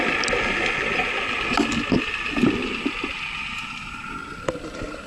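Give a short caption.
Water noise heard through an underwater camera: a muffled, steady wash with a faint continuous hum and low rumbling, broken by scattered sharp clicks.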